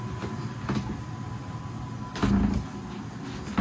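A dull thump a little past halfway and a sharp knock near the end, like handling noise in a wooden boat cabin, over a steady low hum. A faint high steady whine in the background stops about halfway through.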